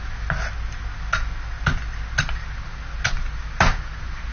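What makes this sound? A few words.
knife on cutting board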